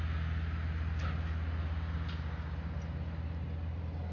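A steady low mechanical hum, like a motor or engine running, with two faint ticks about one and two seconds in.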